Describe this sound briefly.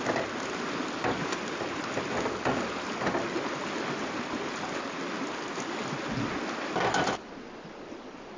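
Rain falling.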